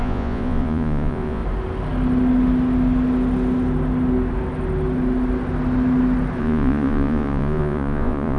Soundscapes > Urban
Empty Streets
Droning atmospheric urban track.
ambient, urban